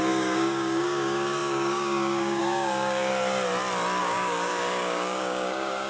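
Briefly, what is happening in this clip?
Big-block V8 pulling truck with open exhaust stacks running flat out at high revs, dragging a weight-transfer pulling sled.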